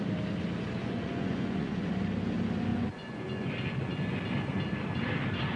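Front-end loader's diesel engine running with a steady low hum. After a sudden cut about two and a half seconds in, a railroad car's rumbling metal noise takes over, carrying thin, steady high-pitched tones.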